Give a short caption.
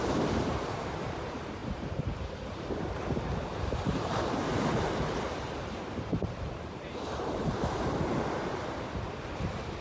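Ocean waves breaking against shoreline rocks and washing up the sand.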